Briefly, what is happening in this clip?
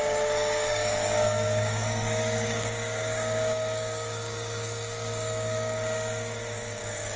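EXI RC helicopter hovering low.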